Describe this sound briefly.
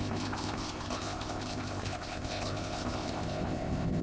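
The 1996 Ford F700's 7.0-litre V8 engine, converted to run on propane, idling with a steady low rumble.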